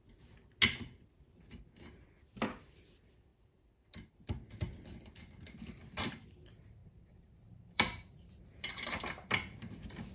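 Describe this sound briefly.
Scattered metallic clicks and clinks of hand tools working the belt tensioning and locking bolts on an X-Carve CNC's Y-axis rail.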